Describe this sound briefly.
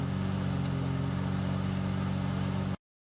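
Lamborghini Murciélago V12 engine running steadily at a constant pitch.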